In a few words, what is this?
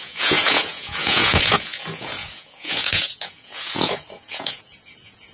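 dry grass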